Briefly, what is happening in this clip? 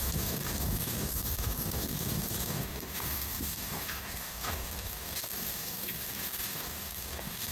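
Potato patties frying in oil in a cast-iron pan: a steady sizzle with small pops.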